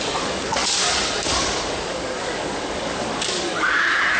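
Kendo match sounds on a wooden gym floor: a few sharp cracks of bamboo shinai strikes and stamping, the loudest about half a second in, ringing in the large hall. About three and a half seconds in comes a long high kiai shout.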